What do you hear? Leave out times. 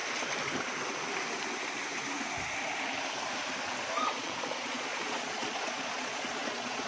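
Steady rushing of a rocky mountain stream with a small waterfall.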